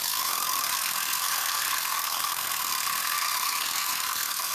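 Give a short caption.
Steady mechanical running noise with a hiss, with no distinct strokes or rhythm.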